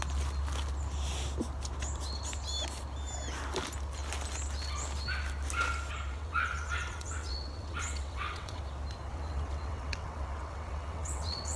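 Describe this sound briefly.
Small woodland birds singing: many short, high chirps and trills repeating throughout, over a steady low hum.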